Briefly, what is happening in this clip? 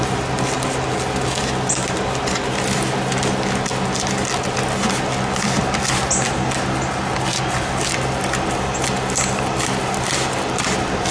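Scattered light clicks, taps and crinkles from handling and pressing foil-faced foam insulation, with a few brief high-pitched squeaks, over a steady low hum.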